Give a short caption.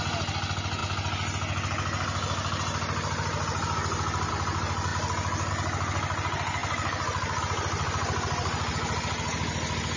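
Zubr walk-behind tractor engine running steadily under load, driving its rotary tiller through the soil.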